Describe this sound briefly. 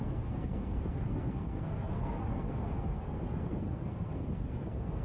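A Boeing 737-400's CFM56 turbofan engines at take-off power as the jet rolls, lifts off and climbs away.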